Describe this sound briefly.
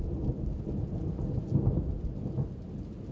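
Thunder from a supercell thunderstorm: a low, uneven rumble with no sharp crack.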